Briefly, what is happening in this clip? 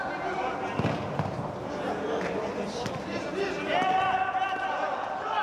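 Shouts and long drawn-out calls from people at a futsal game, some rising in pitch, with the thuds of the ball being kicked and bouncing on the hard court.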